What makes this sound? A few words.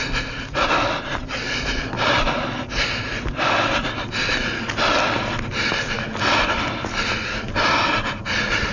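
breathing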